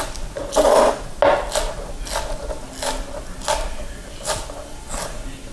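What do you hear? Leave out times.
Kitchen knife chopping green onions on a plastic cutting board: a long run of quick, uneven knife taps, with a few louder strikes here and there.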